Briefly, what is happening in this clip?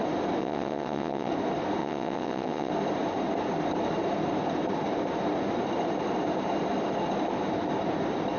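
Ceiling fan running steadily: an even, unchanging rushing noise, mostly in the lower middle range, with a few faint steady tones above it.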